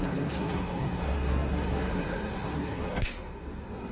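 Hum and hiss from a live microphone channel through an amplifier, slowly fading, with a few light clicks early on and one sharp knock picked up by the open microphone about three seconds in.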